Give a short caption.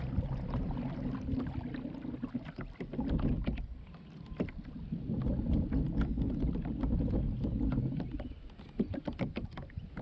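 Electric kayak under power from a brushless motor: a steady motor hum over water rushing past the hull and wind on the microphone.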